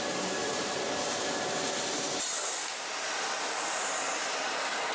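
Steady background noise of a metal fabrication workshop, a continuous machine-like rumble and hiss. About halfway through the low rumble drops away abruptly, leaving a higher, thinner hiss.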